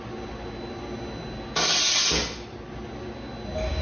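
Tormach 1100MX CNC mill's automatic tool changer during a tool change: a sharp blast of compressed air from the pneumatic drawbar hisses for about half a second, a little after one and a half seconds in. Near the end a low motor hum builds as the tool carousel starts to move.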